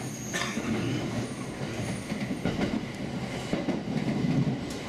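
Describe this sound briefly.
Commuter train running at speed, heard from inside the carriage: a steady rumble of wheels on the rails.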